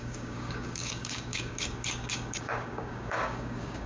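Resin fountain pen being unscrewed by hand, its barrel twisting off the section: a run of small dry clicks and ticks, with one louder click a little after three seconds in.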